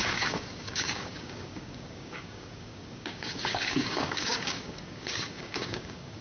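Glossy magazine pages being flipped by hand: a string of short, uneven papery flicks and rustles.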